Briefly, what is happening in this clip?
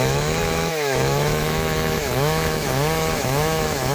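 Stihl MS 382 two-stroke chainsaw ripping lengthwise through a log into boards.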